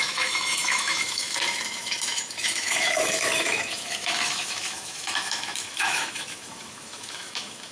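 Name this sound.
pouring water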